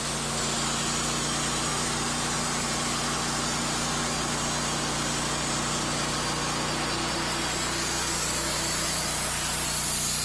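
Portable band sawmill running at a steady speed: an engine hum with a constant hiss above it.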